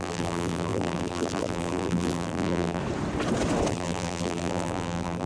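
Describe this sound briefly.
Motorboat engines running as the boats pass at speed.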